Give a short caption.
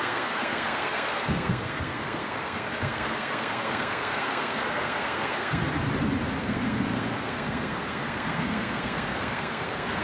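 Heavy tropical rain pouring steadily on leaves and a corrugated metal roof, with low rumbles of thunder coming and going.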